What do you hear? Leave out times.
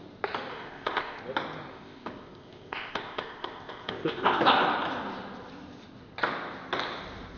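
Table tennis rally: the ball clicks again and again off the paddles and the table. Players' shouts come between the hits.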